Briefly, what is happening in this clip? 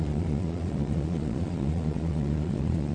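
Steady low roar of a jet airliner cabin in cruise flight: engine and airflow noise, even throughout with no change.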